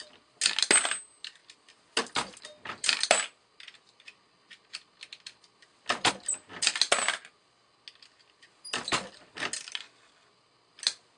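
Brass pistol cases clinking and clattering in an RCBS Rock Chucker reloading press as it is cycled and the Rapid Case Kicker knocks each case off the shell holder. The sound comes in repeated bursts of sharp metallic clinks every one to three seconds.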